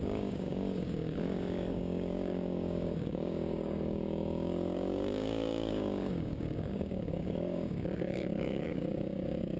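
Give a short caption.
ATV engine running under load, its pitch rising and falling with the throttle again and again.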